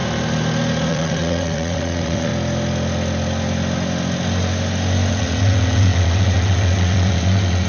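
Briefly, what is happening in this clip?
Motor vehicle engine running steadily while driving along a road, heard from inside the open-sided passenger cab.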